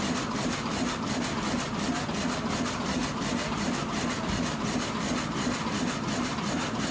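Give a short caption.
Tongda TD-798 jute rapier loom running at 180 rpm while weaving heavy jute sacking: a steady, fast clatter with an even beat that does not change.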